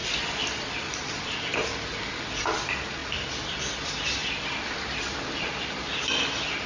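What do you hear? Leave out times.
Battered chicken pieces deep-frying in hot oil in a pan: a steady sizzle with crackling as the oil bubbles around them. A few sharp clicks cut through.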